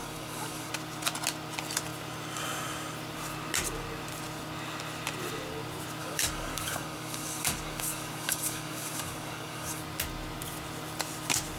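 Trading cards being handled and flipped through: a handful of sharp clicks and snaps a second or two apart, over a faint steady hum.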